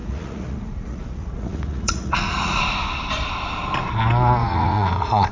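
A man breathing out hard through an open mouth, then a drawn-out, wavering voiced 'ahh' near the end: a reaction to burning his mouth. A sharp click comes just before it.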